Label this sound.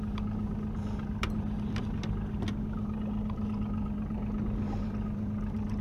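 boat motor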